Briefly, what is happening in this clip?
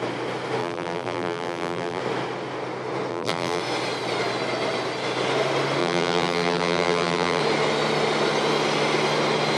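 Runva 11XP 12-volt electric winch running under load as it drags a ute up a muddy bank, over the sound of the vehicle's engine.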